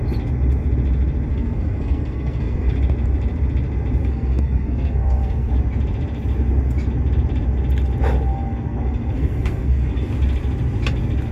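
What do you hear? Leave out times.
Steady low rumble of a passenger train carriage running along the track, heard from inside the carriage, with scattered light clicks.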